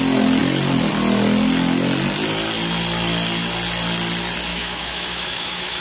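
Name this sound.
cordless ratchet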